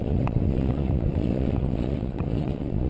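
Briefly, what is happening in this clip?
Downhill mountain bike descending a dirt and rock trail at speed, heard from an onboard camera: steady wind rush on the microphone and tyre noise, broken by frequent sharp clicks and rattles as the bike goes over bumps.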